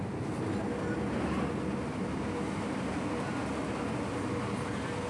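MTR Kwun Tong Line M-train running at speed, heard from inside the carriage: a steady rushing rumble of wheels on rail with a low hum under it.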